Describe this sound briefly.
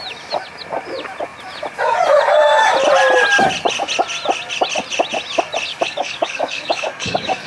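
Leghorn hen clucking while her chicks peep almost without a break.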